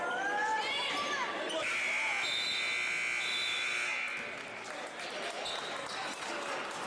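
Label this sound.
scoreboard horn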